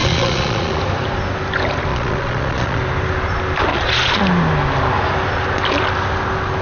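Water splashing as a hooked carp is drawn over a landing net, with a sudden splash about four seconds in among a few light clicks and knocks.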